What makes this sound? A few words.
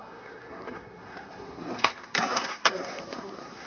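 skateboard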